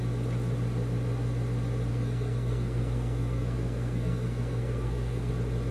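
A steady low mechanical hum that holds unchanged throughout, with no stitching rhythm.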